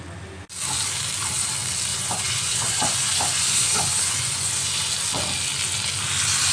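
Whole pork leg sizzling in a non-stick pan of sautéed garlic, coriander root and spices. It is turned with a wooden spatula that clacks and scrapes against the pan a few times. The sizzle comes in suddenly about half a second in.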